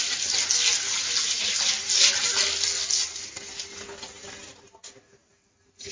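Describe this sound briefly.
Kitchen tap running into a steel bowl while dal is rinsed by hand, water splashing over the lentils.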